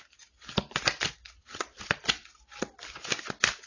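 A tarot deck being shuffled and handled by hand to draw one more card: an irregular run of crisp card snaps and taps, about three a second.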